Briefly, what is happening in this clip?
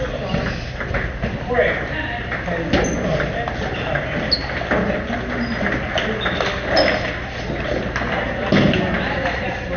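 Table tennis balls clicking off paddles and tables in irregular rallies at several tables, with short high pings.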